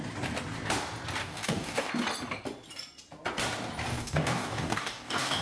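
Eating at close range: repeated, irregular sharp cracks and clicks of shellfish shells being broken open.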